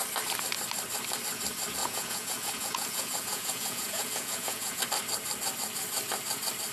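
Small single-acting walking-beam model steam engine running on live steam: a soft, quick, even mechanical rhythm from its moving parts, with a few light clicks and one sharper click about two and a half seconds in.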